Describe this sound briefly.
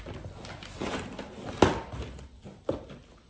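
Packaging crinkling and tearing, with scattered knocks, as a small parcel is opened by hand.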